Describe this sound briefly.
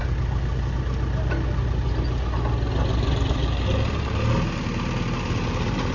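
Diesel engine of a JCB 3DX backhoe loader running, its pitch stepping up and down several times as the machine works.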